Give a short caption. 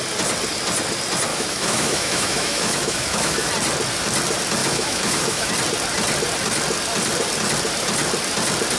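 Omori high-speed box-motion flow-wrapping machine running at production speed.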